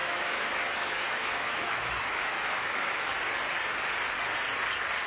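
Studio audience applauding, a steady, dense clapping.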